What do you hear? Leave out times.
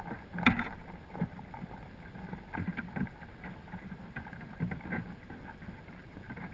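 Muffled underwater noise from a camera sealed in its waterproof housing on the sea floor: a steady faint wash with scattered small clicks and knocks.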